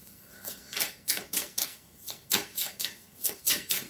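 Deck of oracle cards being shuffled by hand: a quick run of short, soft swishes starting about a second in.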